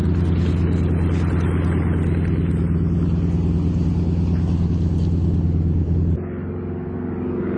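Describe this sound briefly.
North American T-6 Texan's nine-cylinder Pratt & Whitney R-1340 radial engine and propeller running hard in flight, a loud, steady drone whose pitch shifts a little.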